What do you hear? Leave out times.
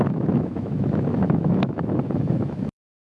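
Strong wind buffeting the camera microphone on an open beach, a rough, fluttering rumble with crackles.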